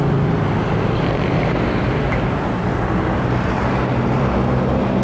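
Yamaha Sniper 155's single-cylinder engine idling steadily while the motorcycle waits at a stop, picked up by a handlebar-mounted action camera.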